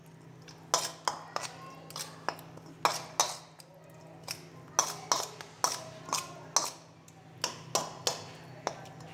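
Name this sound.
spoon and bowl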